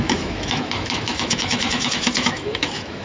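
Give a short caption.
Two metal spatula blades chopping and scraping mix-in pieces on the frozen steel plate of a rolled-ice-cream pan.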